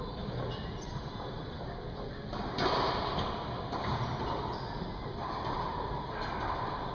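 Racquetball rally in an enclosed court: sharp smacks of the hollow rubber ball off racquet strings, walls and floor, echoing, the loudest about two and a half seconds in and further hits following every second or so.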